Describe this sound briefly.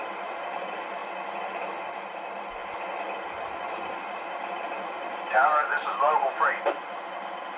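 Steady running sound from a model diesel locomotive's onboard sound system.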